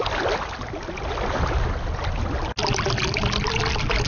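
Moving water trickling and splashing. About two-thirds of the way through it cuts suddenly to a louder, choppier stretch.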